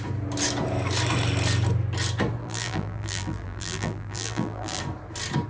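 Socket ratchet turning out a caliper bracket bolt on a brake caliper bracket, its pawl rasping in short back-and-forth strokes about two to three times a second.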